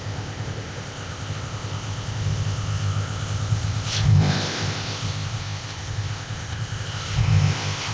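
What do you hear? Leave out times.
2005 Ford Mustang GT's 4.6-litre V8 starting after a short crank and settling into a steady idle.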